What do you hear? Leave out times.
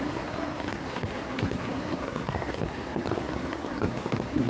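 Heavy rain falling steadily, with many sharp clicks of close drops striking nearby.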